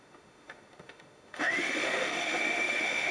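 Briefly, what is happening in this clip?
Small electric mini food chopper mincing red onion.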